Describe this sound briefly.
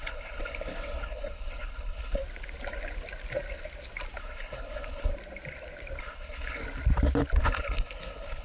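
Muffled water wash heard through an underwater camera housing just below the surface, with a low rumble and a faint high steady whine.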